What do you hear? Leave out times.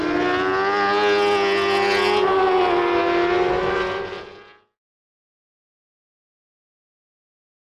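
Racing motorcycle engines running at high revs as bikes pass on a circuit, the note rising and falling in pitch and swelling and fading with each pass.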